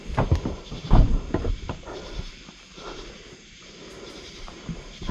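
A few footsteps and knocks in the first couple of seconds, then a steady hiss of night insects.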